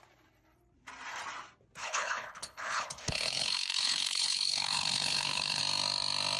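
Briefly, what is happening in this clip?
Milwaukee SDS Max chipping hammer with a floor-scraper blade running steadily as it scrapes sticky carpet glue off a concrete slab.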